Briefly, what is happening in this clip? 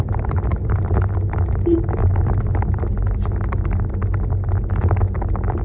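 Inside the cabin of a car driving on a rough concrete road: steady low engine and road rumble with many small knocks and rattles.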